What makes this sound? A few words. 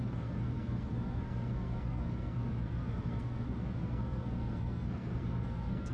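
ambient noise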